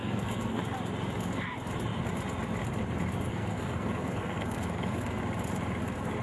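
Small vehicle engine running steadily while driving, with road and wind noise.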